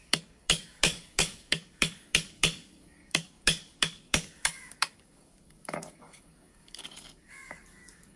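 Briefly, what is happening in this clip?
Metal hammer tapping a punch held against a drum brake shoe, fixing an oversized lining onto the shoe.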